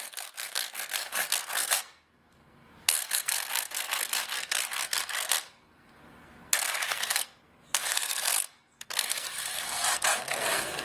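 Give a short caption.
Metal washboard played with thimbles on the fingertips: fast, rhythmic scraping and tapping across the ridges, in phrases broken by short pauses.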